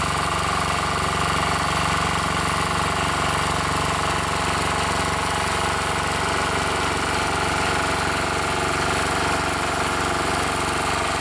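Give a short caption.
Chinese 10-horsepower single-cylinder diesel engine on a Sears Suburban ST16 garden tractor, running steadily as the tractor drives along. It is held below full speed because it is still being broken in.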